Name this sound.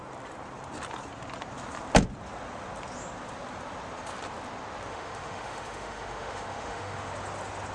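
car door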